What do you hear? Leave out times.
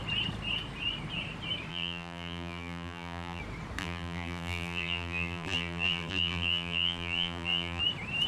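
Ducklings peeping.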